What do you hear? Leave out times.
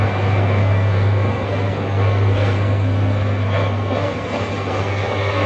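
Steady low machine hum that pulses slightly.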